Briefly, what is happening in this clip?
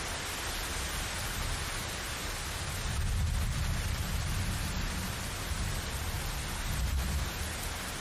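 Thunderstorm.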